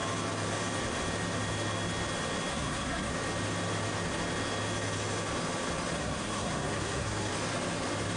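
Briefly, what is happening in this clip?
CNC machining centre spindle running at 8,000 rpm while a small end mill cuts hardened SKD61 tool steel: a steady mechanical hum with several held tones.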